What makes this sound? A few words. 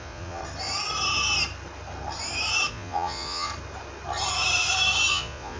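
pig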